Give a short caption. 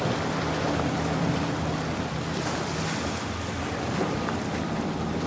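A boat engine running with a steady low hum, under a hiss of surf and wind buffeting the microphone.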